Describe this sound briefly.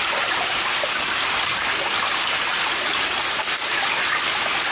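Steady, unbroken sound of running water, like a small stream.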